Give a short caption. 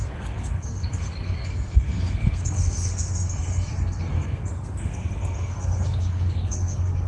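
Outdoor garden ambience with birds chirping: repeated short, high calls through most of the clip.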